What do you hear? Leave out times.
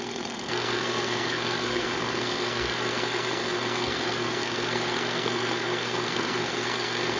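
Reel-to-reel film projector running.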